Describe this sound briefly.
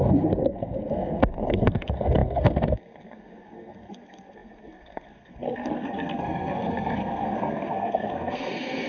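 Underwater breathing through a scuba regulator.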